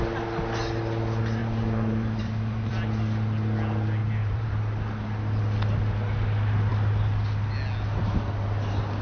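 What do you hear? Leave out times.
A low motor drone runs throughout.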